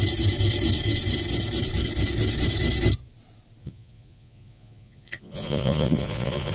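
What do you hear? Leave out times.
A steel marking-knife blade, made from a piece of old plane blade, rubbed back and forth by hand on a 400-grit diamond sharpening plate to hone it: a rasping, gritty scrape.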